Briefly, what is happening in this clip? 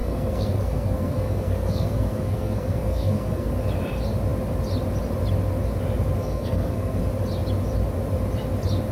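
Steady low outdoor rumble with a constant hum, and many short, high bird chirps scattered throughout.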